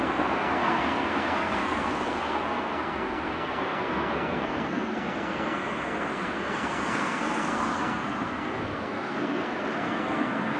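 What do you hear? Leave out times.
Airbus A350 jet engines (Rolls-Royce Trent XWB) running.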